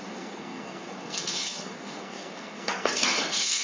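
A hand mixing dry flour in a stainless steel bowl, scraping and rustling against the metal. There are two short bursts, about one and a half seconds in and a louder one near the end.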